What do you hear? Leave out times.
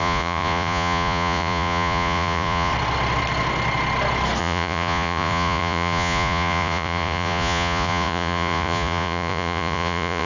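Front-loader garbage truck working a dumpster.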